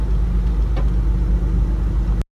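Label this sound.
traffic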